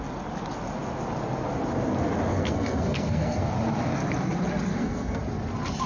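A road vehicle passing on the street: a low rumble that swells about one and a half seconds in and slowly fades, with a couple of footstep clicks.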